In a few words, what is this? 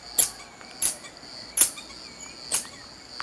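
marmoset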